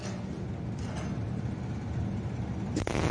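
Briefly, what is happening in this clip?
Hobart 187 MIG welder with shielded gas laying short tack welds on a steel patch over a hole in a motorcycle exhaust header.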